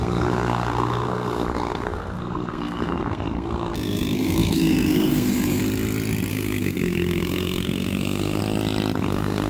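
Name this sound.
boat engine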